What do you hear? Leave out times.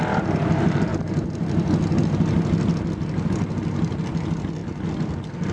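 Stock car's engine running laps around a short oval track.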